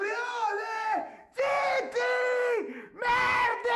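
A man shouting a chant in long, drawn-out yelled notes, with a short break about one and a half seconds in and a rougher, scream-like shout near the end.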